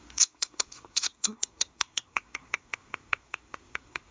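A rapid, even series of sharp clicks, about five a second, starting about half a second in and stopping just before the end.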